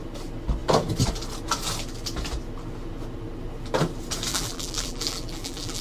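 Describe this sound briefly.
Handling and opening a sealed trading-card box.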